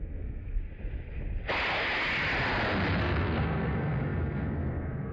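High-power rocket motor igniting about one and a half seconds in with a sudden loud rushing roar of exhaust, which fades steadily over the next few seconds as the rocket climbs away.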